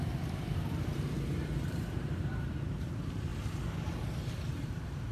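Honda Click scooter's single-cylinder engine idling with a steady low rumble.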